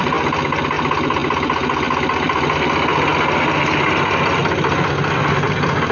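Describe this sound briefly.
Eicher 485 tractor's three-cylinder diesel engine pulling hard as it drags a loaded trolley through a deep rut.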